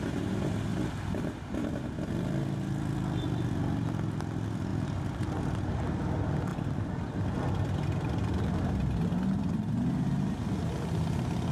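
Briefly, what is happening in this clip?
A Jeep Grand Cherokee SUV and an escorting police motorcycle driving past on a wet street, their engine notes rising and falling as they accelerate, over tyre and traffic noise.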